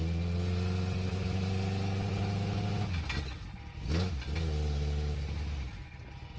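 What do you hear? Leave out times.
A race car's engine heard from inside the cockpit.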